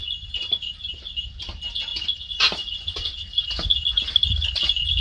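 A steady, high, slightly pulsing insect chorus, with scattered light clicks and taps over it.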